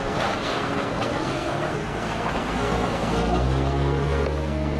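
Boat motor running under way, with a steady rush of water and wind; the low engine hum grows stronger about three and a half seconds in.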